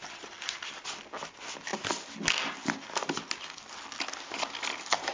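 A small knife slitting the packing tape along the seam of a cardboard shipping box: a rapid, irregular series of short scratchy strokes as the blade works along the lid.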